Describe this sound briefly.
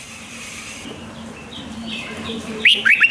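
Red-whiskered bulbul singing.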